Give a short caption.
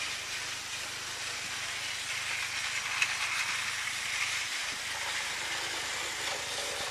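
Battery-powered Tomy Plarail toy train running on plastic track.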